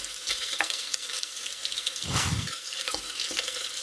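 Food sizzling and crackling in hot oil in a pan, a dense, steady crackle with one brief louder burst a little past halfway.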